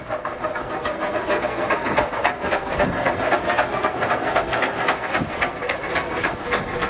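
A boat's diesel engine running steadily, with a fast, even knocking rhythm.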